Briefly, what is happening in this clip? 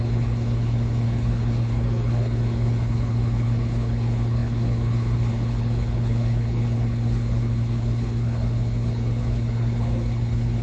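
Steady low drone of subway station machinery, a deep constant hum with an even rumble beneath it that does not change.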